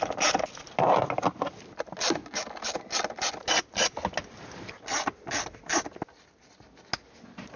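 Hand ratchet with a T20 Torx socket clicking in runs of quick back-strokes while backing out the screws that hold the center console lid panel, with a short pause about six seconds in.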